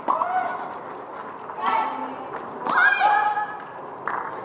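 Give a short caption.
Doubles tennis point on a hard court.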